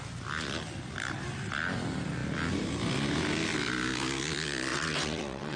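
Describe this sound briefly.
Motocross dirt bike engines revving up and falling back again and again as the bikes race over a dirt track.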